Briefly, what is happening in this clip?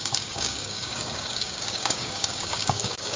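Wild asparagus sizzling gently in a little olive oil in a frying pan over low heat: a steady high crackle with fine pops.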